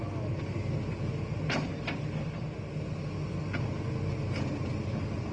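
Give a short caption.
Hitachi ZX210 excavator's diesel engine running steadily under load while its boom lifts, with a few sharp knocks and faint voices of onlookers.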